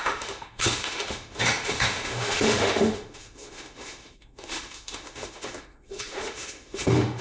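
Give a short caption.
Handling noise from unpacking.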